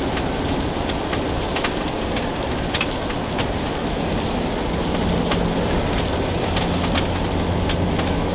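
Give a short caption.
Falling snow pattering on a hunting ground blind during a snowstorm: a steady hiss with scattered light ticks.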